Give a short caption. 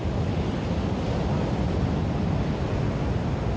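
Steady rushing noise of heavy surf breaking on the shore, with wind buffeting the microphone.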